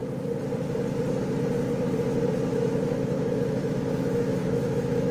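An engine running steadily at a constant speed, with an even drone that does not change.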